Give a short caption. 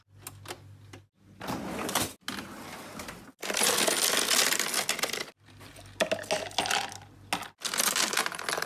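Ice cubes rattling and clinking as a hand scoops them out of a freezer's ice bin, in several short bursts.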